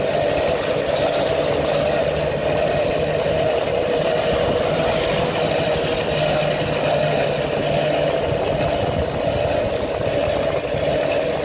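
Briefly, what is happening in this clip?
Motorcycle engine running steadily while riding along, with a constant drone.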